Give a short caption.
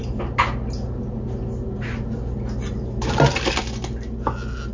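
A plastic strainer and spatula clinking and knocking against a metal pot in a sink as blended green juice pulp is strained and pressed.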